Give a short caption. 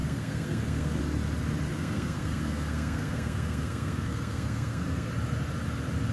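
Ship's HVAC plant running steadily: ventilation fans and air-handling units giving a continuous low rumble under an even hiss of moving air, with no change throughout.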